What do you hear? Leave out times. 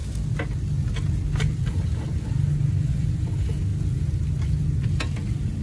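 Ramly burger patties sizzling on a flat steel griddle, with a few sharp clicks and scrapes of a metal spatula and masher on the plate.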